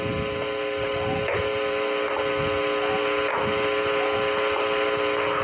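A steady droning hum of several held tones that slowly grows louder, with a few faint knocks along the way.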